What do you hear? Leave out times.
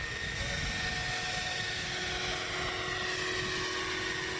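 Electric motor and rotors of a Roban Bell 429 scale RC helicopter in flight: a steady high whine over the rotor hum, with faint sweeping tones as it moves about.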